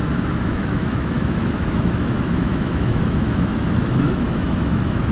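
Steady low rushing noise of wind on the microphone, with the wash of ocean surf.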